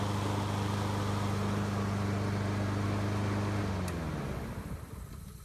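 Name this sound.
lawn mower engine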